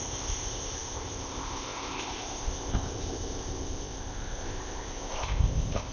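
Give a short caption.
Small waves washing onto a sandy beach, with wind rumbling on the microphone.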